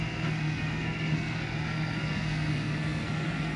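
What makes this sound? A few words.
machine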